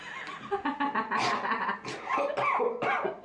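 A man coughing repeatedly, several harsh coughs in a row, from the burn of ghost-pepper spiced instant noodles he has just tasted.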